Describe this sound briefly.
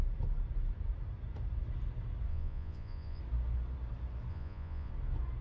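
A steady low rumble, with a few faint small clicks from a precision screwdriver and tiny screws being fitted into a phone's plastic midframe.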